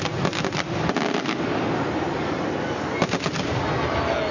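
Aerial firework shells bursting in quick succession: a dense, continuous rumble of explosions cut by strings of sharp bangs and crackles, with one cluster in the first second and another about three seconds in.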